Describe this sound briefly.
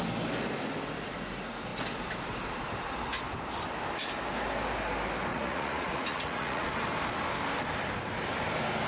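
Steady mechanical rushing noise with a low hum, broken by a few sharp clicks.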